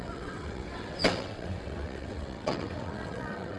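Busy night street ambience: a steady hum of traffic with distant voices, broken by two sharp knocks about a second and a half apart, the first louder.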